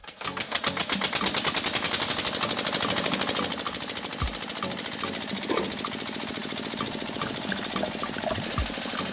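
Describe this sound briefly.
Small motor of a miniature model engine running, belt-driving a toy fruit crusher with a fast, steady rattle and scattered small knocks, while juice splashes into a cup.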